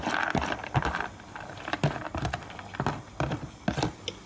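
Soaked chana dal (split chickpeas) being scraped out of a plastic tub into a glass blender jar, the grains falling in with a run of irregular small clicks.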